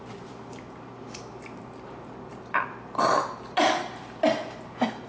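A woman chewing softly, then letting out about five short, forceful huffs through her open mouth in quick succession, reacting to the heat of spicy onion-ring snacks.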